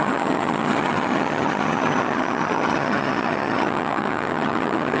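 Steady wash of distant road traffic noise, with faint high steady tones above it, one of which stops about four seconds in.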